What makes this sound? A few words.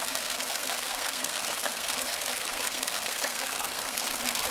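running water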